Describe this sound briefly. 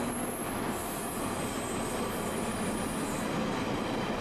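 Freightliner Class 66 diesel locomotive, with its EMD two-stroke V12 engine, hauling a container train past, growing steadily louder as it approaches and goes by. High-pitched wheel squeal comes and goes over the rumble of the wagons.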